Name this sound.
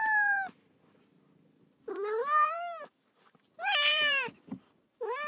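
cat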